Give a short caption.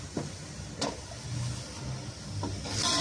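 A metal skimmer stirring raw chicken pieces into masala in a steel cooking pot: short scraping strokes against the pot and a few sharp clinks of metal on metal, with light sizzling.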